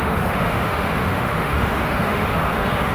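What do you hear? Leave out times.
Stena Line ferry Mecklenburg-Vorpommern manoeuvring into its berth: a steady low rumble of the ship's machinery with a noisy hiss over it and no distinct tones.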